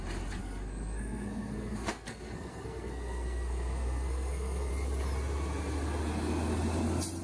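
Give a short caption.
American LaFrance Condor automated side-loader garbage truck working at the curb: its engine revs up and down with a rising and falling whine, and there are scattered clanks and knocks.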